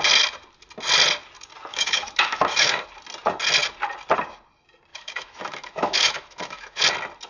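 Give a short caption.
Turning tool cutting a wooden bowl blank on a foot-powered pole lathe.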